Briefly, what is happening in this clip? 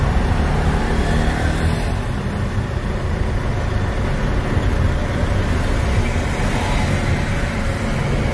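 Car engine and road noise from inside a car moving slowly in city traffic: a steady low rumble.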